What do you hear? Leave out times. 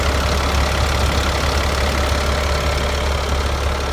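Caterpillar 3126 inline-six turbo diesel idling steadily in a GMC C7500 truck.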